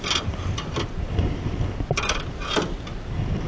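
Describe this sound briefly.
Handling noise as a redfish is lifted out of a landing net in a jon boat.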